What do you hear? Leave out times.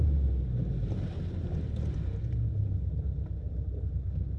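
Off-road buggy engine driving under load over a rough hill track, a loud steady low drone.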